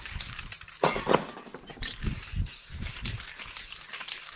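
Aerosol spray paint can hissing in quick repeated strokes, about three a second, with soft low thumps alongside. About a second in comes a louder, duller swish that lasts about a second.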